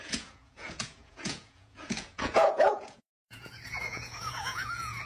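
Dog sounds: a series of short clicks and knocks, and a louder short vocal sound about two and a half seconds in. After a brief break a dog whines in one long, wavering high tone.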